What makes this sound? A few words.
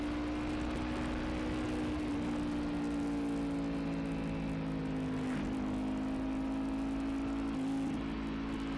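motorcycle engine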